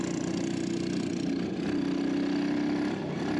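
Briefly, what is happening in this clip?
Small single-cylinder four-stroke off-road engine running hard while being ridden.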